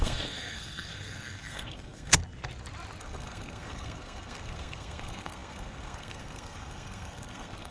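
Baitcasting reel's spool spinning as a chatterbait is cast, its whir dropping in pitch as the spool slows over about a second and a half, followed by a single sharp click. After that, low steady noise as the lure is reeled in.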